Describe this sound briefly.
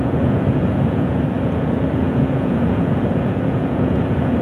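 Car driving at speed: steady road and engine noise with a constant low hum.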